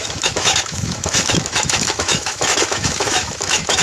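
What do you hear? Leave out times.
Motorcycle riding along a bumpy dirt footpath, heard as dense, irregular crackling and knocking rumble with no clear engine note.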